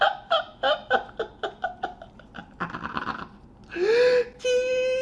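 A man laughing in quick repeated bursts for about three seconds, followed near the end by a single long held tone that rises at its start.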